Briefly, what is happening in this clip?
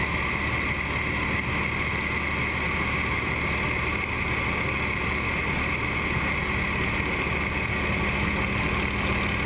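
Nine-cylinder radial engine and propeller of an aerobatic trainer running steadily in flight, heard from inside the cockpit as a constant drone.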